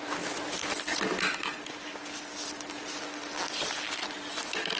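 Hands handling a pair of denim jeans: fabric rustling and scraping with scattered small clicks, busiest about a second in and again near the end, over a faint steady hum.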